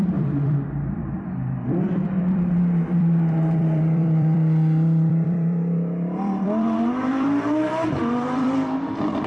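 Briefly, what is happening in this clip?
Lamborghini Huracán Performante's naturally aspirated V10 revving and accelerating, its pitch climbing and dropping repeatedly through the gears.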